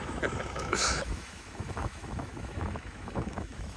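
Open-top 4x4 safari jeep driving on a rough dirt track: an uneven low engine and road rumble with wind buffeting the microphone, and a brief hiss about a second in.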